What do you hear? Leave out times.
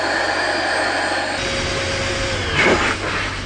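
Small electric air pump inflating an air mattress: the motor spins up with a rising whine, runs steadily.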